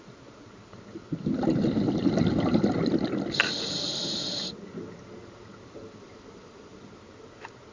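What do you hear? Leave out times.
Scuba regulator breathing underwater.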